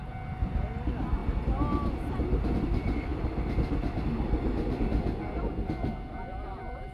Zhandong Rd., Luodong Township - the railway level crossing
Traffic Sound, In the railway level crossing, Trains traveling through, Insects sound
Luodong Township, Yilan County, Taiwan, 27 July, ~19:00